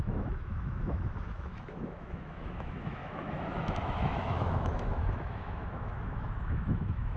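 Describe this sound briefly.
Wind rushing over the microphone of a moving bicycle.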